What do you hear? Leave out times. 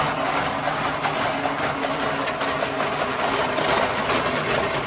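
An engine running steadily.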